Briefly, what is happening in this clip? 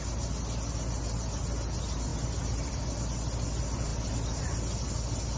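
A steady low rumble with a high hiss.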